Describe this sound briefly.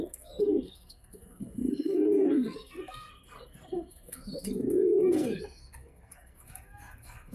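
Magpie Pouter pigeons cooing.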